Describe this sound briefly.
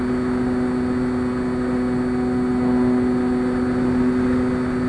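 Mini Talon's brushless electric motor and pusher propeller at steady cruise throttle, heard from the onboard camera as a faint, steady hum with several held tones.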